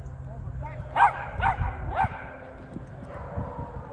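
A dog barking three times in quick succession, a little over a second in, each bark short and high-pitched.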